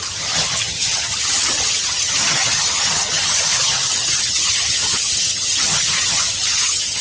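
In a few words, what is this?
tent fabric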